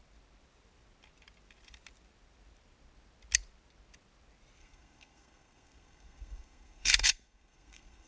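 Zastava M76 rifle being loaded. Faint handling clicks come first, then a single sharp click as the magazine locks into the well about three and a half seconds in. About seven seconds in, a louder quick clatter as the charging handle is pulled back and let go, the bolt running forward to chamber a round.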